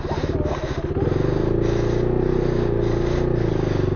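KTM RC390's single-cylinder engine running steadily at low revs.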